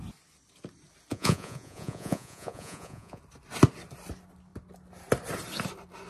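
Cardboard box being handled and its packing tape slit open with a knife blade: scattered knocks, scrapes and rustles, the loudest a sharp knock just before three and a half seconds in.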